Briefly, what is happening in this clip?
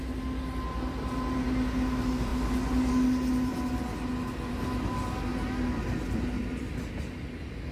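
Pacific National freight train passing at close range.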